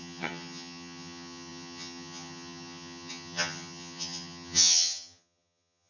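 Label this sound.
nail gun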